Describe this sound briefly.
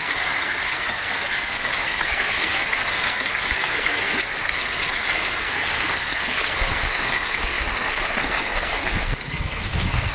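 A dense shoal of hybrid magur catfish thrashing at the pond surface as they feed on floating pellets: a steady, continuous splashing and churning of water.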